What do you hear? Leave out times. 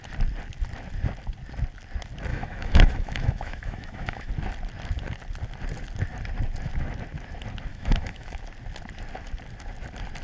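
Wind buffeting a GoPro Hero3 Black as a rider descends through a snowstorm, with the scrape and irregular knocks of the ride over snow.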